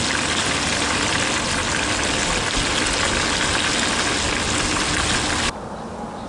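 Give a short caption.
Hot oil sizzling as battered pieces deep-fry in a pot.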